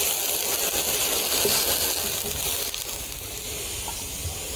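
Water hissing and steaming in a hot metal wok it has just been poured into, the hiss dying down after about three seconds as the pan cools.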